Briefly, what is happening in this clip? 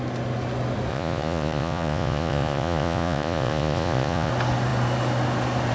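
A steady low mechanical hum with a fainter higher overtone, running without change, over a light background of outdoor noise.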